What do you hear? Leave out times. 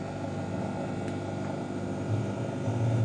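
Steady low background hum.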